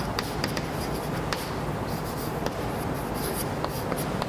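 Chalk writing on a blackboard: a string of irregular short taps and scratches as words are written.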